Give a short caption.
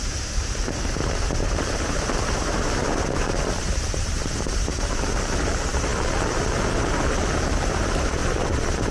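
Steady hiss of rain with scattered sharp drips and taps, and a walker's footsteps.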